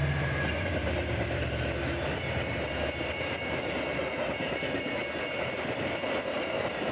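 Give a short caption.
Railroad crossing bells ringing steadily while a Metra commuter train passes through the crossing.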